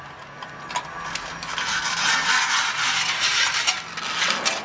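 Mechanical ratcheting and scraping from hand work on car parts, with a few sharp clicks. It swells louder through the middle of the stretch.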